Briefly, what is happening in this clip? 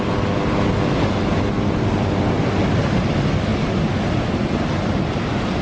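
Sea waves breaking on a rocky shore: a steady, loud wash of surf and churning foam.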